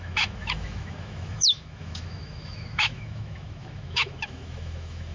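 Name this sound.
starling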